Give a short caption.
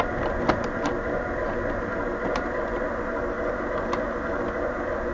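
Large-scale garden-railway train rolling slowly on brass track: a steady whir of the model's electric drive and wheels, with a few light clicks.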